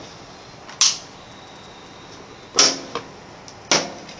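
Three sharp, loud clacks of hard objects striking, each short with a brief ring: one about a second in, one just under three seconds in and one near four seconds.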